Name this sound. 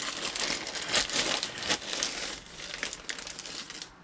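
plastic bag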